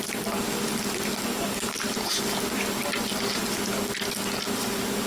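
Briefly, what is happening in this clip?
Shih Tzu licking and smacking its lips.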